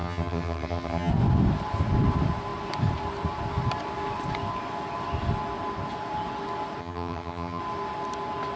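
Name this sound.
siren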